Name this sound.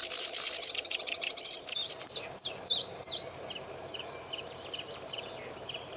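sedge warbler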